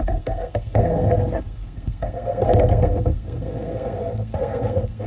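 Artline felt-tip pen scratching across paper in a run of drawing strokes, each up to about a second long with short breaks between.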